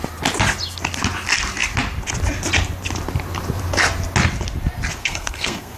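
Basketball bouncing on concrete and sneakers scuffing on the pavement in irregular knocks and scrapes, with a sharper knock about three and a half seconds in as the shot reaches the hoop.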